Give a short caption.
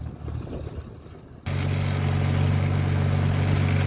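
1950 McCormick Farmall H's four-cylinder engine running steadily under load while pulling a hay rake.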